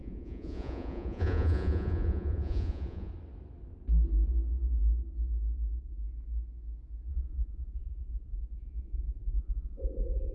Sand pool catchers in Bubeneč
Improvisation during the workshop New maps of time with John Grzinich. Recording down at the undergrounds sand pools.
favourite sounds of prague